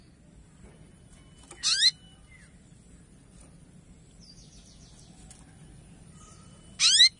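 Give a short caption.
A sunbird calling.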